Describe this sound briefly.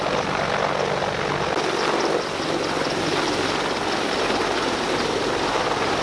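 Several AH-64 Apache attack helicopters flying past low, the steady beating drone of their four-blade main rotors. The sound changes abruptly a few times as the shot cuts between passes.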